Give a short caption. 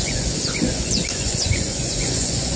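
Outdoor backyard ambience.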